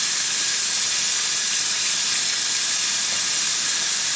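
Water from a kitchen faucet pouring into a bowl that is already full, overflowing into a stainless steel sink: steady splashing without a break.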